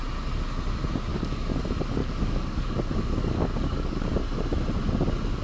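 Steady rush of air from a 2007 Honda Accord's dash vents: the A/C blower fan running with the engine running, just after a refrigerant recharge.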